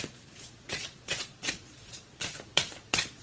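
A large deck of angel oracle cards being shuffled by hand, with about ten soft, short strokes of card against card, two to three a second.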